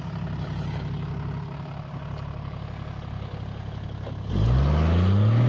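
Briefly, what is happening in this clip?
Toyota Land Cruiser 80-series engine running steadily at low revs.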